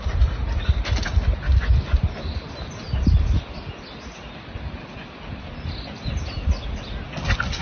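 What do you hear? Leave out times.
Two dogs playing and wrestling, panting with scuffling and rustling.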